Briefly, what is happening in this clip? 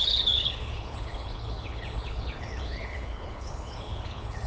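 Steady background noise with a low hum and scattered faint, short high chirps.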